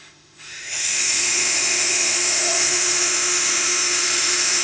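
Cordless drill spinning up about half a second in, then running at a steady whine as its bit drills a small dimple into the end of a lawn tractor's axle shaft.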